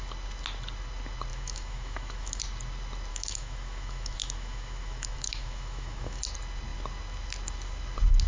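Close-miked ASMR mouth sounds: scattered wet tongue clicks and lip smacks, several a second at irregular spacing. A louder low muffled rumble starts near the end.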